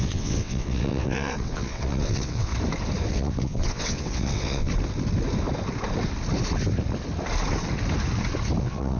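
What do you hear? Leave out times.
Wind buffeting the microphone over the rumble and rattle of a downhill mountain bike's tyres, frame and chain running fast over a dirt trail strewn with dry leaves, with many small knocks from the bumps.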